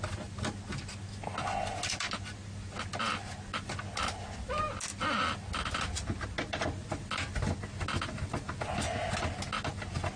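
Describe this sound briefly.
Scattered clicks and rattles of plastic connectors, wiring and metal chassis parts being handled inside an opened CRT monitor, over a low steady hum.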